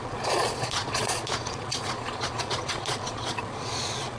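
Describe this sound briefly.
Close-up eating sounds from a bowl of pho: chopsticks and a wooden spoon clicking and scraping against a ceramic bowl, with chewing.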